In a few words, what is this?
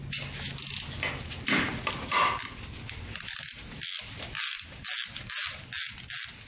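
ratchet wrench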